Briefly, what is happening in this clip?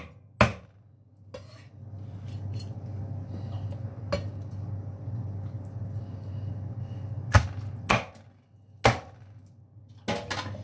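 Knife chopping cooked chicken on a cutting board: sharp single chops and quick pairs at irregular intervals, over a steady low hum.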